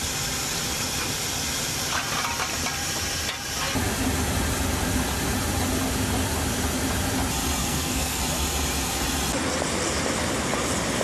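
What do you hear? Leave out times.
Steam bus venting a steady, loud hiss of steam.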